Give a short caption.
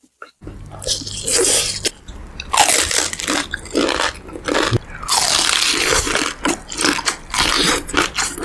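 Close-miked eating sounds: a person biting and crunching through food in a quick, irregular run of crunches.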